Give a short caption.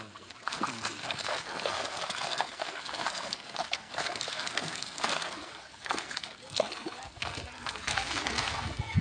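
Pond-farmed fish thrashing and splashing in shallow, muddy water as a seine net is hauled in to the bank, the splashes coming irregularly throughout.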